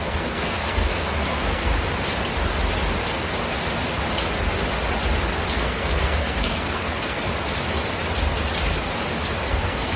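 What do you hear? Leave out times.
Steady rain falling on a tiled roof and leafy shrubs, a dense even hiss flecked with countless small drop ticks, with a constant low rumble underneath.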